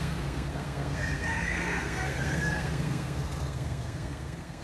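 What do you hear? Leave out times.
Rooster crowing.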